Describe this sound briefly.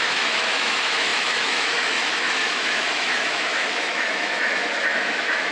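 O gauge model trains running on three-rail track: a steady rolling rumble of wheels and locomotive motors.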